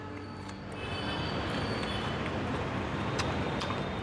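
Steady noise of a passing vehicle on a nearby road, growing louder about a second in, with a faint high whine. A couple of sharp light clicks come near the end.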